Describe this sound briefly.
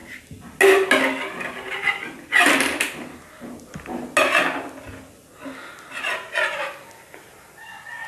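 Thin wire being handled and set against a marker, giving a few irregular light metallic clicks and rattles.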